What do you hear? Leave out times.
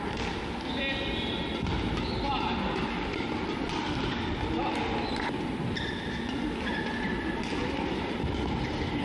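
Indoor badminton rallies: sharp racket strikes on the shuttlecock and short squeaks of players' shoes on the court mat, over a constant murmur of crowd and hall noise.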